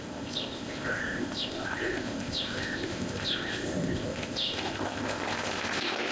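A bird calls repeatedly outdoors, a short high chirp that drops in pitch, about once a second. Near the end, applause breaks out.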